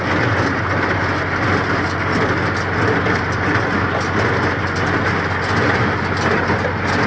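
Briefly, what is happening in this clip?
Deutz-Fahr HD 490 small square baler running steadily as its pickup reel lifts hay from the windrow, a continuous loud mechanical noise mixed with the tractor that tows it.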